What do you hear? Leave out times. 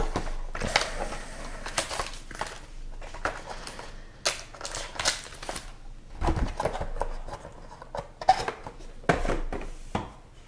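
Cardboard trading-card box being opened and handled: a string of short rustles, scrapes and clicks as the lid flap is lifted and the box turned over.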